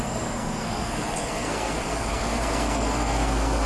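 2005 Goodman heat pump's outdoor unit running in cooling mode: a steady hum of the compressor and condenser fan, growing louder over the last two seconds.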